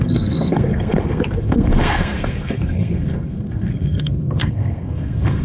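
Pedal-drive kayak moving along the water with a steady low hum, broken by a few sharp clicks and knocks of fishing gear being handled and a brief rustle about one and a half seconds in.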